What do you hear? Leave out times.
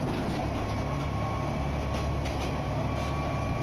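Cabin noise of a Kanto Railway Joso Line diesel railcar under way: a steady low drone with frequent short clicks from the running gear.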